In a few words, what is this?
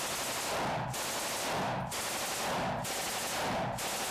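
machine gun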